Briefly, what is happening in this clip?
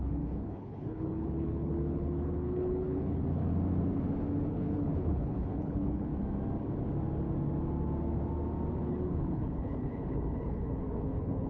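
Alexander Dennis Trident double-decker bus running, heard from inside on the upper deck. The engine and driveline drone along with whines that rise and fall in pitch as the bus speeds up and slows.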